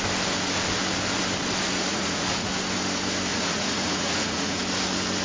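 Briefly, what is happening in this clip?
Tenya Cut60c plasma cutter torch cutting a circular hole in a thin metal sheet: a loud, steady hiss of the plasma arc and its air jet, over a faint steady machine hum.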